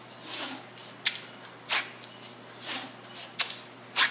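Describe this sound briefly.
White athletic tape being pulled off the roll and torn by hand: about a dozen short ripping sounds at irregular intervals, some quick and sharp, a few a little longer as tape is unrolled, over a steady low hum.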